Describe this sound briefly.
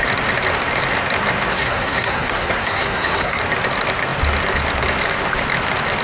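Heavy rain falling steadily: an even hiss with scattered sharp ticks of single drops.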